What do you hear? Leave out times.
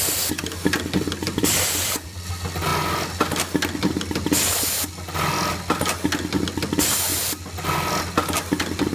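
Automatic button-sewing machine with a Rambo RM-101 pneumatic button feeder running through its cycle: a short burst of rapid stitching.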